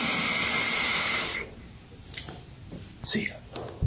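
A draw on a vape box mod: a steady hiss of air pulled through the atomizer while it fires, stopping about one and a half seconds in. A few short breath sounds follow as the vapour is exhaled.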